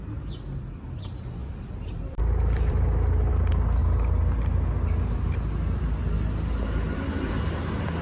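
Low rumble of street traffic, which jumps louder about two seconds in, with faint crisp clicks of a cat crunching dry kibble.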